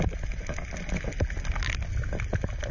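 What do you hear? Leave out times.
Water gurgling and rushing as heard through an underwater camera during a dive.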